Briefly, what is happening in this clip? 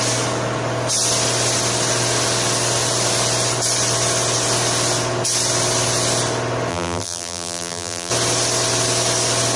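Gravity-feed paint spray gun hissing with compressed air as it lays on metallic blue base coat.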